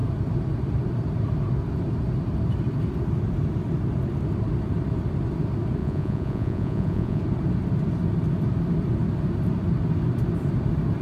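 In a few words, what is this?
airliner cabin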